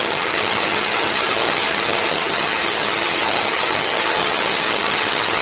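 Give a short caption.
80 mm radial drill machine running, with a steady mechanical hum from its head.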